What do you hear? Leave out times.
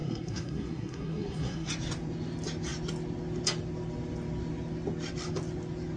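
Ceramic knife cutting raw chicken breast into chunks, its blade knocking and scraping on a cutting board in a dozen or so short, irregular strokes.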